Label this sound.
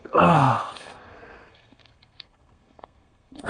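sigh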